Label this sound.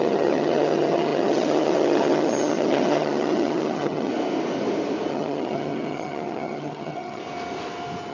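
tram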